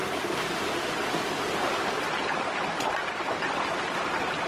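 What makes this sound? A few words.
stream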